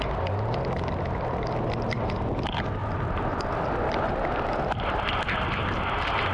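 A vehicle engine running with a low hum that shifts pitch a few times, under a loud steady rush of noise and scattered sharp ticks.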